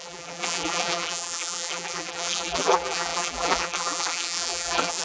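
Rustling of a camouflage fabric survival bag being shaken out and spread on a foam sleeping mat, mixed with footsteps on the forest floor. A sharp crack about three seconds in is the loudest sound.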